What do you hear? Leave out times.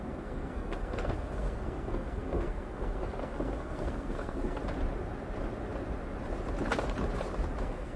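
Steady road noise inside a Tesla's cabin as it drives slowly on a snow-covered street, mostly tyres on packed snow.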